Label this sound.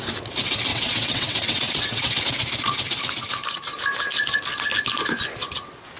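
electric motor parts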